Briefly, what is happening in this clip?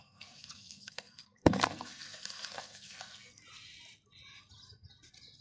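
Dry gritty sand crumbled between the fingers and sprinkled onto wet cement slurry in a tub: a rough, gritty rustling and pattering.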